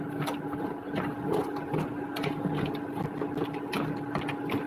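Mussels in their shells being stirred in a simmering soup pot with a spatula: irregular clicks and clacks of shells knocking together and against the pan, over a steady low hum.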